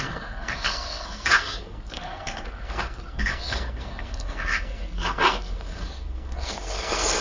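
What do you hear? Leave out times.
Close-up eating sounds of spicy instant noodles: slurping, chewing and forks on plates, with sharp breaths blown out against the chili heat.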